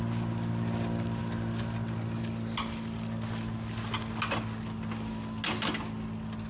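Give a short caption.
Steady hum of an inflatable T-Rex costume's blower fan, with scattered knocks and clunks as the wearer climbs onto a John Deere riding lawn mower.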